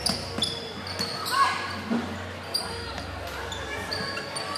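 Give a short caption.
Basketball being dribbled on a hardwood court, sharp bounces echoing in a large gym.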